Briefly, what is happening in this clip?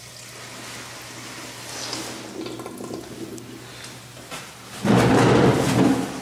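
Commercial flushometer toilet flushing.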